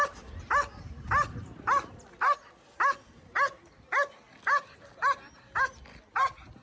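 Belgian Malinois police dog barking on the leash at a decoy in a guard exercise: short, evenly spaced barks, about two a second.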